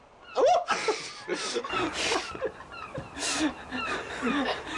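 People laughing: breathy bursts of laughter and chuckles starting about half a second in.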